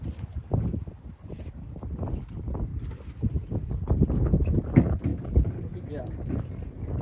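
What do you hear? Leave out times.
Wind rumbling on the microphone aboard a small open boat on choppy sea, with scattered short knocks.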